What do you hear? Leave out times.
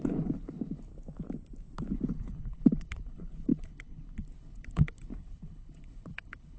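Water sloshing and knocking against a camera in the sea during night spearfishing.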